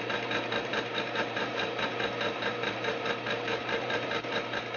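Milling machine cutting gear teeth into a small 1045 steel gear blank with a disc gear cutter, a fast, even ticking of the cutter teeth over a steady motor hum.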